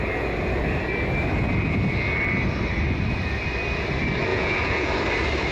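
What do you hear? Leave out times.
Scoot Boeing 787 airliner's Rolls-Royce Trent 1000 turbofans on landing approach, gear down.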